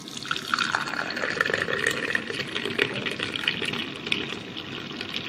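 Masala tea poured in a thin stream into a brass tumbler: a faint, steady splashing pour with a fine crackle of froth, starting just after the beginning.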